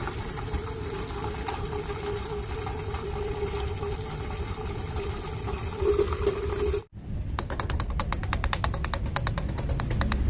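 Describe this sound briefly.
A thin stream of petrol running from a motorcycle's fuel hose into a metal tin can, splashing steadily with a faint hollow ringing as the can fills. This is the fuel tank being drained.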